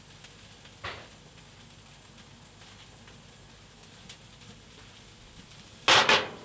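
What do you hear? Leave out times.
Food sizzling steadily on a gas grill with the lid closed.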